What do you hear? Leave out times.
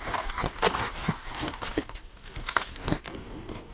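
Crushed ice being chewed close to a clip-on microphone.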